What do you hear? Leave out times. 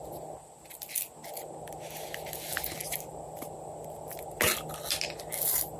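Small tins and plastic containers of sequin confetti being handled and shaken out over a tray of glossy slime: a run of sharp clicks, taps and short rattles.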